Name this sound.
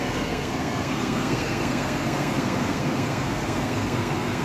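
tractor engine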